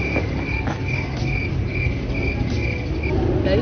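An insect chirping in a fast, even rhythm of about four short high-pitched chirps a second, all at one pitch, stopping shortly before the end, over a steady low traffic rumble.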